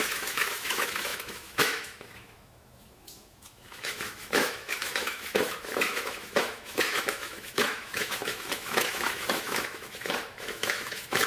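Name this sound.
salad tossing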